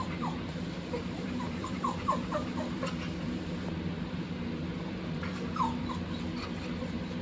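A dog whining in short, high, falling whimpers: a few scattered, a cluster about two to three seconds in, and another near six seconds, over a steady low hum.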